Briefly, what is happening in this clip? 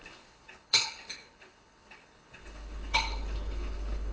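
Metal spoons clinking and scraping against ceramic bowls as people eat.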